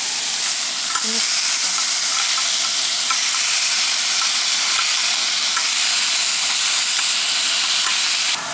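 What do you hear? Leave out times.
Eel fillets sizzling as they fry on a hot griddle pan, a steady hiss.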